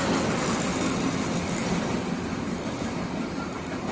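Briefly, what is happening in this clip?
Freight cars loaded with trash containers rolling past on steel rails, a dense steady rumble and clatter of wheels on track.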